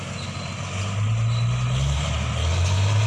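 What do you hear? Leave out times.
8070 combine harvester's diesel engine running while it cuts rice, with a steady low drone.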